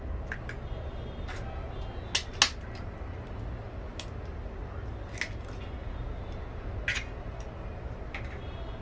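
Kitchen knife blade tapping eggshells to crack eggs over a metal bowl: scattered sharp clicks, the loudest a little under two and a half seconds in, over a steady low hum.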